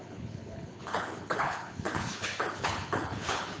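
Table tennis rally: a ball being hit back and forth, a quick series of sharp clicks off the paddles and the table, about two to three a second, starting about a second in.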